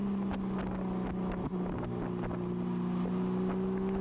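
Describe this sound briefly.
Ford AU Falcon 4.0-litre inline-six running through Pacemaker extractors, a high-flow cat and a 2.5-inch catback with a centre muffler. The engine note holds fairly steady.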